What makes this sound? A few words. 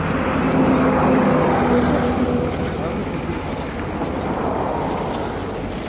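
wind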